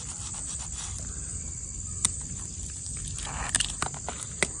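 Kitchen knife cutting along a fish's slit belly on a wooden chopping block: a few sharp taps of the blade on the wood and a brief scrape, over a steady high buzz of crickets.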